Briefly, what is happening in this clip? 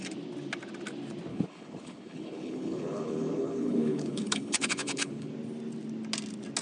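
Cordless impact driver backing out the 10 mm bolts that hold the mower engine's sheet-metal shroud, in several short bursts, with metallic clicks and the rattle of loosened bolts and tool.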